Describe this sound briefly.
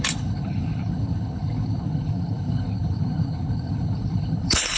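AR-15 rifle shots.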